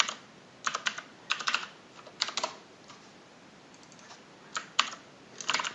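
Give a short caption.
Computer keyboard typing in short bursts of a few keystrokes each.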